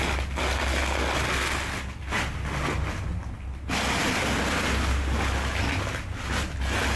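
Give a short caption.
Rustling and soft knocks of things being handled, over a steady low hum.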